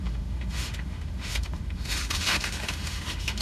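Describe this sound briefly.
Eating a burrito.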